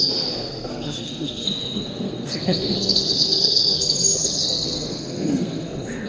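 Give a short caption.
Caged songbird singing an almost unbroken run of high, quick phrases of trilled notes, over a low murmur of room noise and people in the hall.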